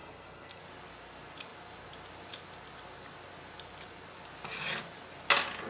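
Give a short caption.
A small metal hand tool working a component on a monitor's power-supply circuit board.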